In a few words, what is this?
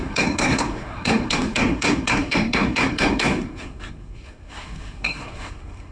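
hammer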